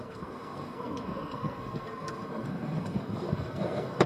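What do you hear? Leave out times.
Repeated clicks and knocks as an electric outboard's shaft, mounting bracket and round metal head cover are handled and lowered into the motor well, over a steady mechanical hum.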